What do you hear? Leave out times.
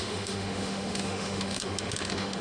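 Plastic wiring-harness connectors being handled and pushed at by hand, giving scattered small clicks and rattles, while the door-actuator connector refuses to seat. A steady low hum runs underneath.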